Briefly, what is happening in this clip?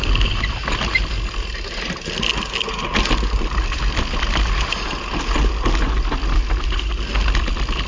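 Mountain bike riding fast down a dirt singletrack, heard through a bike-mounted action camera: a loud, steady low rumble of wind on the microphone and tyres on dirt, with scattered clicks and rattles from the bike.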